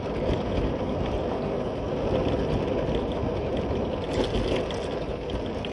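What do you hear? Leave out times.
Motorcycle riding along, its engine and road noise running steadily.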